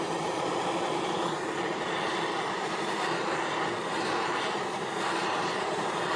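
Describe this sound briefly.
Handheld propane torch burning with a steady hiss of the flame as it plays over an aluminum transmission case, heating it toward brazing temperature. Its tone shifts slowly now and then.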